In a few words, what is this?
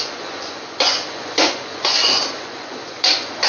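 steel bowl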